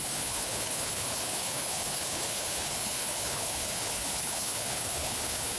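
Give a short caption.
Water pouring down an artificial rock waterfall and splashing into its pool: a steady rushing noise.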